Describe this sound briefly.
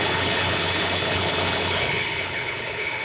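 VFD-driven spindle of a Grizzly G0704 CNC mill conversion running at about 5000 RPM with a steady whine.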